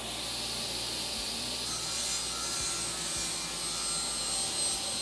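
Table saw cutting a piece of oak: a steady hiss of the blade through the wood over the hum of the machine.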